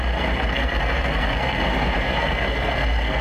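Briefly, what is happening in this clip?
Onboard sound of a mini wedge dirt-track race car's small engine running at racing speed, under a constant heavy wind rumble on the camera microphone.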